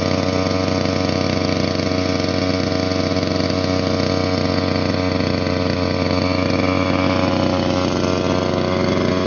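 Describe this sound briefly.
Small two-stroke trimmer-type engine running steadily while driving an air-conditioner fan motor as a generator.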